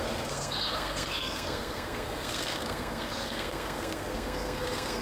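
Outdoor ambience: small birds chirping now and then over a steady low hum.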